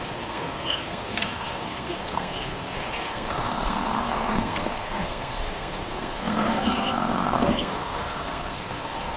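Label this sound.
buffalo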